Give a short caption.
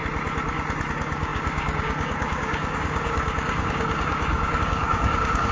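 Kubota RT120 single-cylinder diesel engine of a two-wheel walking tractor running steadily under load, pulling cage wheels through wet paddy mud.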